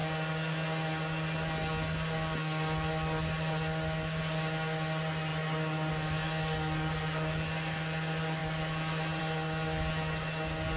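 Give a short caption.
Craftsman 20V cordless random-orbit palm sander running at a steady speed with its pad pressed against a wooden cutting board, giving a constant motor hum with the scratch of sandpaper on wood.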